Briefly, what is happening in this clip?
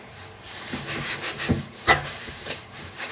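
Old kitchen sponges coated in dry scouring powder being squeezed and rubbed in gloved hands.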